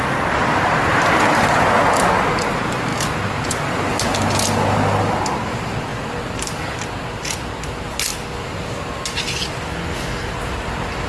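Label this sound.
screwdriver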